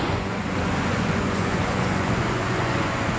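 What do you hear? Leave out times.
A 2010 Jeep Wrangler JK driving slowly through a muddy track, its engine running steadily under a constant rushing noise.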